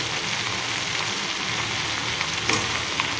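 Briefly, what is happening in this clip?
Fresh mint and coriander leaves sizzling in hot oil in a pan, still holding water from washing, with a steady frying hiss. A spatula stirs them, knocking against the pan a few times.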